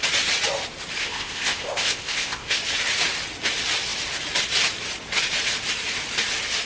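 Irregular rustling and handling noise, with scattered light clicks, as gloved hands handle hair-dye supplies.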